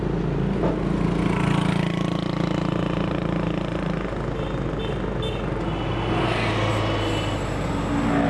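Road traffic on a city street: motor vehicle engines running and passing in a steady drone, with a few short high chirps or squeaks twice in the middle.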